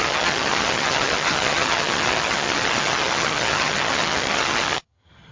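Loud, steady hiss of static noise that starts abruptly and cuts off suddenly about five seconds in, leaving faint room tone.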